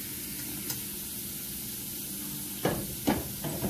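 Diced potatoes frying in a skillet, a steady sizzle. About three seconds in, a few sharp knocks and clinks come over it.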